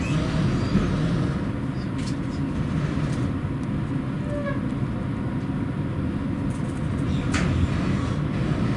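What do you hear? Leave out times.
Steady low rumble inside a passenger coach of a Class 68 diesel-hauled train pulling slowly away from the platform, with a few faint clicks.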